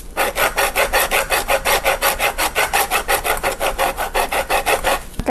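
An orange's rind scraped back and forth on a fine stainless-steel rasp zester, an even run of rasping strokes at about five a second, with a short break just after the start. Only the outer peel is being grated off for its scent, not the bitter white pith.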